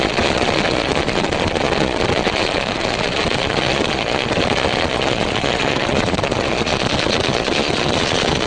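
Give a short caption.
Strong wind, over 30 mph, rushing and buffeting the camera microphone in an unbroken noise.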